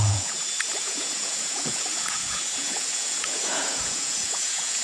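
River sounds in light drizzle: water trickling and rain falling, a steady quiet hiss with scattered faint ticks. A short voiced "eh" at the very start.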